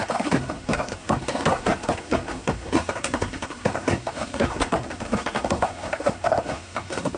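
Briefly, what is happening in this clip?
A cat scratching and pawing at bedding and toys.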